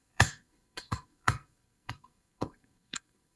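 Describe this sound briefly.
Irregular clicking at a computer.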